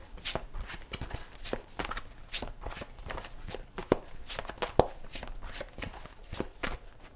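A deck of oracle cards being shuffled by hand, giving an irregular run of sharp card snaps and flicks, several a second.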